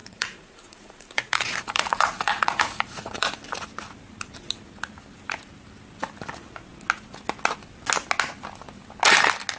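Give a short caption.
Kinder Joy plastic egg capsules being handled and opened: bouts of crinkling and tearing as the wrapper and the thin plastic seal are peeled back from the toy compartment. A few sharp clicks of the plastic shell come in between.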